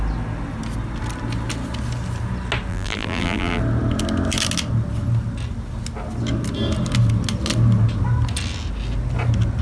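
Plastic LEGO Technic parts clicking and rattling as a chassis is handled and pins are pressed into its beams, with a cluster of sharp clicks about two and a half to four and a half seconds in.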